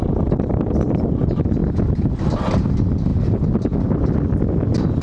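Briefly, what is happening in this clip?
Steady, loud low rumble of wind buffeting the microphone outdoors.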